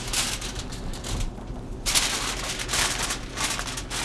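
Sheet of aluminum foil crinkling as it is handled and laid over a pan, in irregular rustles with a short lull about one and a half seconds in.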